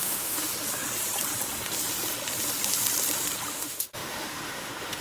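A shallow creek running over rocks: a steady rush of flowing water. It breaks off for an instant about four seconds in.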